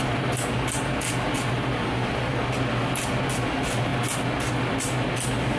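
Trigger spray bottle of leave-in conditioner misting onto hair in quick, short sprays, about three a second: a run of five, a pause of about a second and a half, then a run of about eight.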